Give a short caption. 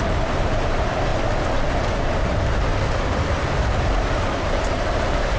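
Steady heavy rain pouring on a city street.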